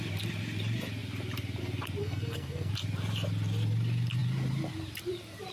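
Wet clicks and smacks of someone chewing and eating with his hands, over a low steady engine hum that stops about five seconds in.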